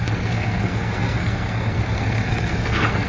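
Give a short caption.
Steady low mechanical hum, with a few faint sharp clicks scattered through it.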